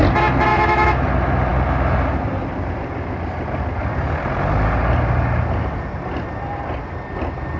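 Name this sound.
tractor engine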